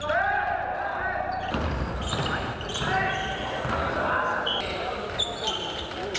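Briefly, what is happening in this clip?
Basketball game sounds in a sports hall: the ball bouncing on the court amid players' voices calling out, with short high squeaks.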